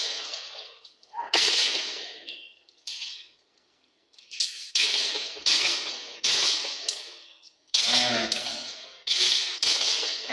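Swords clashing against round metal shields in a kalaripayattu sword-and-shield bout: sharp metallic clangs, each with a ringing tail. A few spaced strikes come first, then a quick flurry of blows in the second half.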